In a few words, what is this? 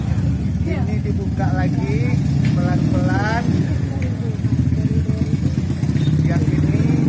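vehicle engine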